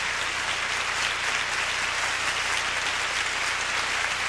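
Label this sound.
audience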